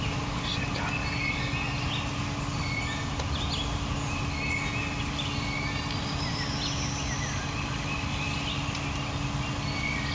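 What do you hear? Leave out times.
Woodland ambience.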